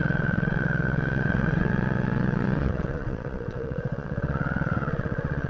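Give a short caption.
Motorcycle engine running as it is ridden at low speed.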